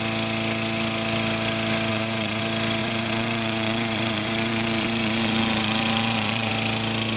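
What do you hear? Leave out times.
Tecumseh 6.5 hp engine of a Toro Recycler lawn mower running steadily on a newly fitted aftermarket carburetor.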